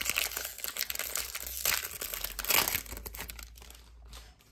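Trading-card pack wrapper crinkling and tearing as it is pulled open by hand. The crackling is loudest for the first three seconds and then dies away.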